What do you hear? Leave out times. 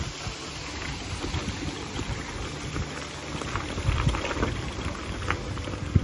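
Bicycle tyres rolling over a trail of dry fallen leaves and gravel.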